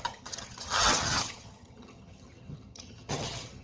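Paper fast-food wrapper rustling as a hand picks food out of it, with a louder rustle about a second in and another shorter one a little after three seconds.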